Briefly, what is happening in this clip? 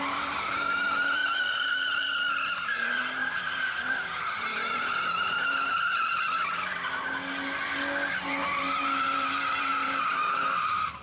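Holden VN Commodore's 3.8-litre Buick V6 held at high revs through a burnout, with the spinning rear tyres squealing.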